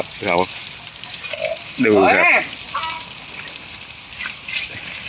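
Water spraying from a garden hose in a steady hiss, pattering onto wet mud and an elephant calf's back.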